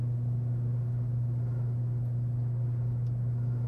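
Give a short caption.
Steady low hum, with a few faint light clicks of small metal latch parts being handled.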